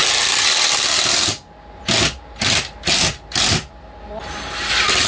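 Cordless drill driving a screw up into a wooden furring strip overhead: one run of about a second and a half, four short bursts about half a second apart, then another long run near the end.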